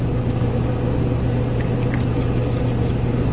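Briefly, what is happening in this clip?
Yorkshire terrier puppy chewing hand-fed puppy food, a few faint crunches and clicks from its mouth over a steady low hum.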